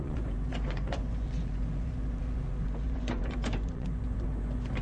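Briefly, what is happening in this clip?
Mini excavator's diesel engine running steadily, heard from the cab, with irregular knocks and clicks from the arm and bucket as it pushes and spreads wet mud.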